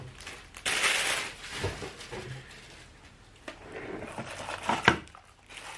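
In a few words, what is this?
plastic packaging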